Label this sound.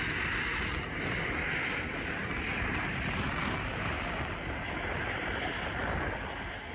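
aircraft engine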